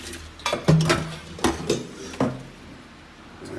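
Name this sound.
water and saucepan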